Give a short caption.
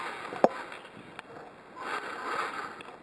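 RC scale crawler working over twigs and forest litter.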